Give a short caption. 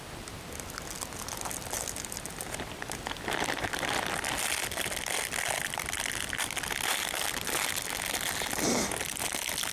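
Clear plastic snack wrapper crinkling and rustling as it is pulled open by hand around a pastry.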